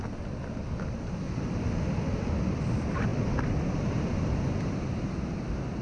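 Sea surf breaking and washing against a rocky granite shore, with wind rumbling on the microphone. The surge grows louder about halfway through.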